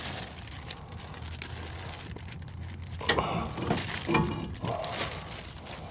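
Plastic bag crinkling and rustling as it is handled around a new brake rotor, with a few louder knocks from the rotor being lifted off the wheel hub.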